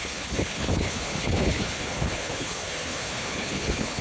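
Steady rushing noise of pouring rain and wind at sea, with uneven low rumbles of wind buffeting the microphone.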